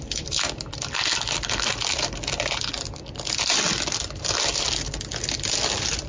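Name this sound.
plastic wrapper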